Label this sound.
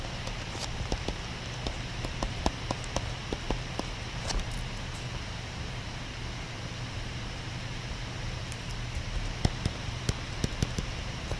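stylus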